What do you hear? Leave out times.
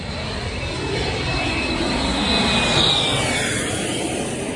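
An engine passing by.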